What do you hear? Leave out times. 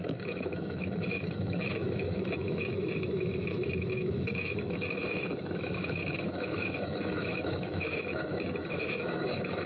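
A mountain bike being ridden hard along a wet dirt forest trail: steady rumble and rattle of tyres and bike over the ground, with scattered sharp knocks from bumps.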